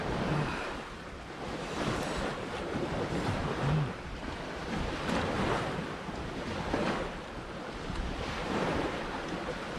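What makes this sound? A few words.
ocean waves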